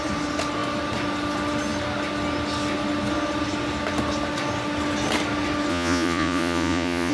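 Small battery-powered handheld fan running steadily close to the microphone: a constant motor hum with a steady whine over the whoosh of its blades. A few sharp clicks cut through, the loudest about five seconds in.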